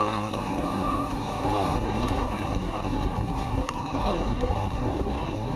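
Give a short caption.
Motocross bike engine running while the bike is ridden along a dirt track.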